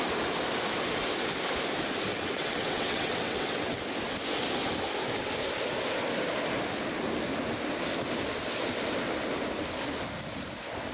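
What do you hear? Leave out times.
Pacific Ocean surf breaking and washing up a sandy beach, a steady rush that swells and eases as the waves come in, with wind blowing across the microphone.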